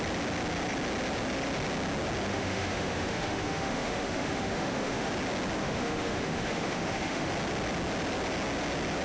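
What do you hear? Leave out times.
Vehicle driving on a gravel track, heard from an onboard camera: a steady, very loud mix of engine and wind noise on the microphone, with no breaks or sudden events.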